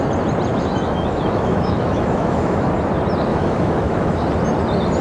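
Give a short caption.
Outdoor ambience.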